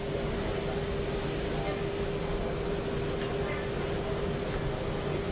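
Mazak Integrex i-400S mill-turn machine cutting under coolant: a steady machine hum with one constant tone, over a background murmur of voices.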